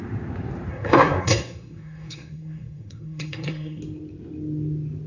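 Two sharp metal clanks about a third of a second apart, about half a second in, followed by a few light clicks: metal tools such as an adjustable wrench being handled.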